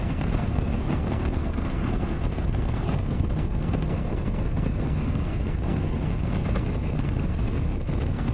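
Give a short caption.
Motorcycle engine running steadily at cruising speed, mixed with heavy wind and road noise on a bike-mounted microphone.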